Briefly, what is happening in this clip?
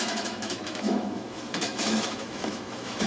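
Rustling and rapid clattering handling noise as a small bird is put into a glass tank.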